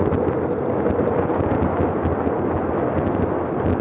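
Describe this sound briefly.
Loud, steady wind buffeting on the microphone of a handlebar-mounted camera on a road bike descending at about 35 mph.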